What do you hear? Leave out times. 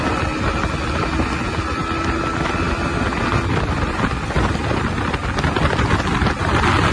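Yamaha MT-15's 155cc four-stroke engine running as the motorcycle accelerates from about 50 to over 100 km/h, mostly buried under loud wind rushing over the microphone.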